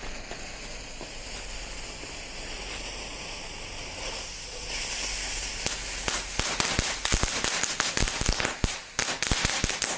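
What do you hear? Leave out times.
A Magic Strings crackling string, a red paper-wrapped string of crackling composition, being lit and burning.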